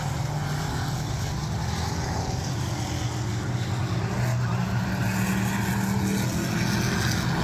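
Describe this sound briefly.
Several figure-8 race car engines running hard and revving as the cars lap the track, their pitch rising and falling as they pass.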